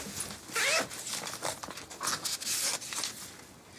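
A few short rasps and rustles as a letter in its envelope is brought out and handled.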